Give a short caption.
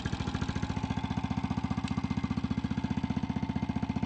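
Small 3.5 hp outboard motor running steadily.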